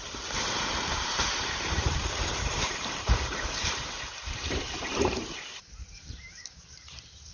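Water poured onto hot wood embers and ash, hissing and sizzling as it puts the fire out. The hiss cuts off suddenly about five and a half seconds in.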